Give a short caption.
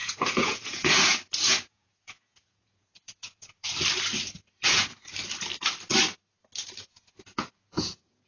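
Wrapping paper being torn and crinkled by hand in irregular bursts as a present is unwrapped.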